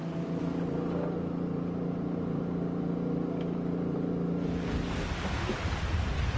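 Small boat's outboard motor running at a steady pitch for about five seconds, then it gives way to a steady rush of wind and water.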